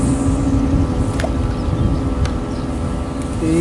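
Steady buzzing hum of a small remote-control bait boat's electric motor running out across the water, over a background wash of wind and water. Two sharp ticks come about a second and a half and two and a half seconds in.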